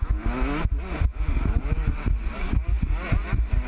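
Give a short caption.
Motocross bike engine revving hard, its pitch rising and falling through the gears over rough ground, with other dirt bikes close by. Heavy wind buffeting and repeated jolts hit the helmet-mounted microphone.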